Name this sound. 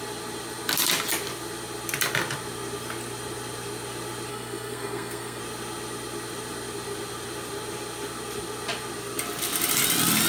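sewing machine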